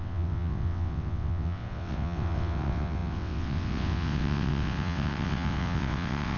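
Highway traffic with cars and semi-trailer trucks going by: a steady low rumble with tyre hiss that swells about halfway through.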